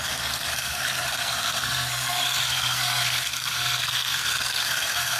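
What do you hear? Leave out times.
Battery-powered toy trains running on plastic track: small geared motors whirring with a steady mechanical rattle of wheels and gearboxes.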